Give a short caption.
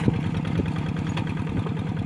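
Kubota RD85 single-cylinder diesel on a two-wheel hand tractor, chugging steadily as it drags through a flooded rice paddy.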